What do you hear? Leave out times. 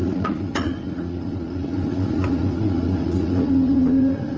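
Polar hydraulic guillotine paper cutter running with a steady hum.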